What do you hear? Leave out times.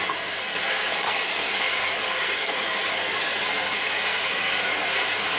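Roberts R747 transistor radio, just switched on after repair, giving out loud steady static hiss from its speaker while being tuned between stations.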